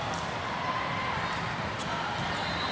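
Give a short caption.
Large sports hall din during indoor volleyball play: steady crowd chatter from spectators and players on many courts, with scattered sharp thuds of volleyballs being hit and bouncing on the hard court floor.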